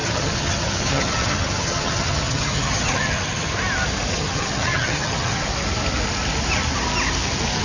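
Steady rushing outdoor noise, with short, falling bird calls several times from about two and a half seconds in.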